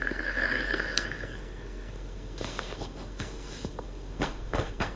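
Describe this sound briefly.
A vape mod drawn on.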